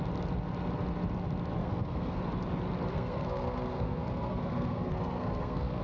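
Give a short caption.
Mini jet boat's supercharged engine running under way at cruising speed.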